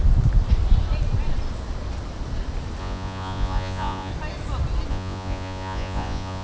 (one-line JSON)
{"title": "3400 Richmond Parkway - Richmond California Crime Scene", "date": "2017-08-02 16:43:00", "description": "There was a high speed chase that ended when the cops pushed the robber's car off the road. The cops had shot and killed the criminal when he came at them with a machete. This was about an hour or two after those events had played out. The crime scene was at the entrance of the apartments, but they had it blocked off all the way up to almost the security booth.", "latitude": "37.99", "longitude": "-122.32", "altitude": "56", "timezone": "America/Los_Angeles"}